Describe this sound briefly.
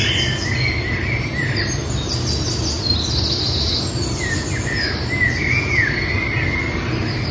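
Small birds chirping on and off over a steady low hum.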